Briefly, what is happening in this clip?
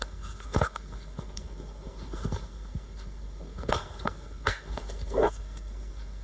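Sharp plastic clicks and taps, about five in all, as a plastic makeup compact and clear plastic organiser boxes are handled, the compact's clear lid being flipped open.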